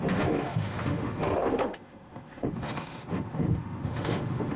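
Shrimp pot line running out over the boat's rail in a string of irregular swishes about a second apart, with one sharp knock about two and a half seconds in.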